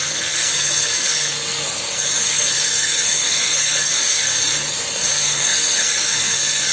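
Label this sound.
tool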